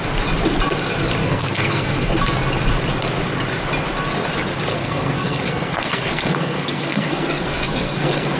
Leopld ha-Sheni St, Acre, Israel - Port of Acre
Sea, waves, port, boats, birds
3 May 2018, 09:00